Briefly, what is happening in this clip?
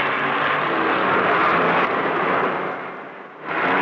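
Loud engine noise in two long stretches.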